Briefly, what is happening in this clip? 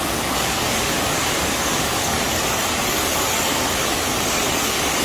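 FlowRider sheet-wave machine running: pumped water rushing steadily up over the ride surface.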